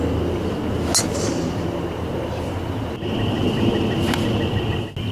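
Two sharp club-on-ball strikes of golf shots, about three seconds apart: a tee shot a little over half a second in, then a shot off the fairway. A steady high-pitched drone and outdoor background run underneath.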